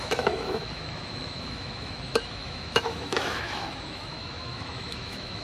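Wire-mesh strainer clinking against a metal frying pan as boiled duck eggs and ovaries are scooped out of the boiling water: a few sharp clinks with some splashing, over a steady high thin tone.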